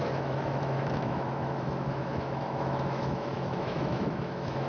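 Fishing boat's engine running with a steady low hum.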